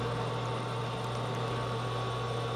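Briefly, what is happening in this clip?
Metal lathe running and turning down the outside diameter of an aluminum blank: a steady motor hum under the hiss of the cut.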